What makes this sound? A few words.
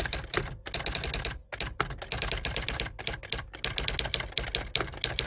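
clicking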